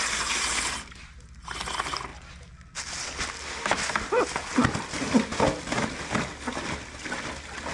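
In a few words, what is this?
oxygen hose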